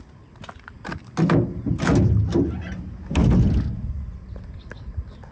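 Pickup tailgate on a 2008 Ford F-150 being opened. The latch clicks and clunks twice, then the tailgate drops and stops hard on its side cables with one loud metal clunk about three and a half seconds in, ringing briefly.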